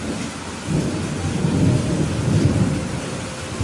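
Steady rain hissing, with a low rumble that swells about a second in and fades near the end.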